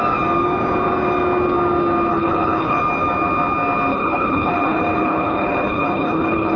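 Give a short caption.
Fire engine's siren sounding a steady high tone over the truck's engine and road rumble, heard from inside the cab while responding.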